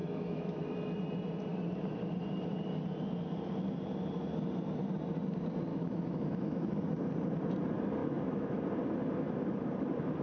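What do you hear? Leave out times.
Airbus A321's jet engines spooling up to takeoff thrust, heard from inside the cabin.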